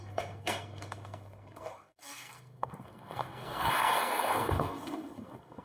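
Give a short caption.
Handling noise of a large plastic mixing bowl being gripped and slid across a table: several sharp knocks.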